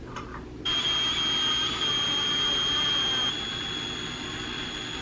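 Cordless drill driving a screw into the wall: a steady high whine that starts about half a second in, eases slightly a little past halfway, and cuts off abruptly near the end.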